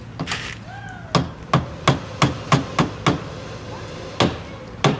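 Stainless steel density cup full of asphalt sealcoat being tapped down on a folding table: sharp knocks, a quick run of seven at about three a second, then two more spaced out. The tapping works trapped air out of the sealer so the cup holds a true volume for the weight-per-gallon test.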